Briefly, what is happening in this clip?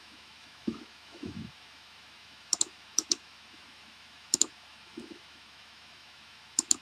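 Computer mouse button clicks, about five of them spread out, each a quick press-and-release pair, with a couple of soft low sounds between them.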